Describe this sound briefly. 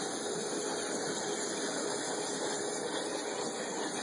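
Waterjet cutting machine running: a steady, loud hiss from the high-pressure jet with a faint steady hum under it, unbroken throughout.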